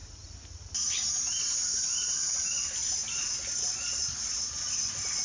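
A steady, high-pitched insect drone with short bird chirps over it, starting abruptly about a second in; the first second is quiet outdoor ambience.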